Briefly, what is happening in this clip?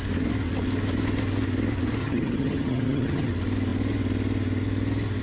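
Adventure motorcycle engine running at steady, low revs while the bike is ridden slowly up a rough, rocky dirt trail.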